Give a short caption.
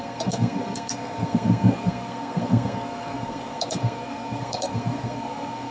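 Computer mouse clicking.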